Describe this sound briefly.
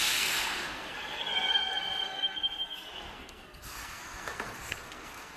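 Saint Petersburg metro train pulling into the platform and braking to a stop.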